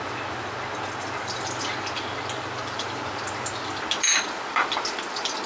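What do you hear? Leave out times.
Cumin and mustard seeds crackling in hot oil in a kadhai, the tempering step.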